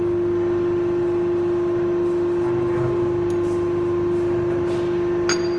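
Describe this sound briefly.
Steady hum of a hydraulic compression moulding press.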